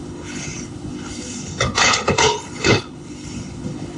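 Glass lid being put back on a slow cooker, clinking against the crock rim: four sharp clinks in about a second, midway through.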